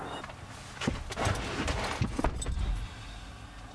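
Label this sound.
car interior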